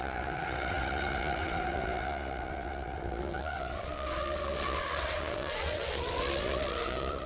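Ford Mustang's V8 engine revving hard while its tyres screech in a sideways skid, the screech strongest in the second half.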